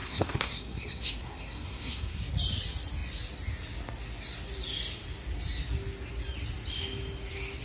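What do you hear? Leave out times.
Sparrows chirping: many short, high chirps scattered irregularly, over a steady low rumble.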